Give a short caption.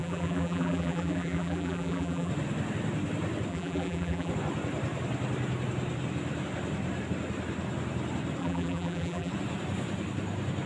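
Concrete mixer machine running.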